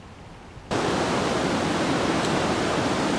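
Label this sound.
knife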